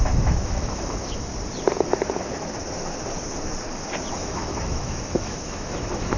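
A putter strikes a golf ball once, a sharp click just after the start, over a steady high-pitched chorus of insects.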